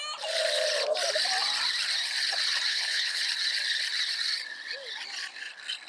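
A spinning fishing reel whirring with a dense rattle for about four seconds, then fading. A short voice sounds at the very start.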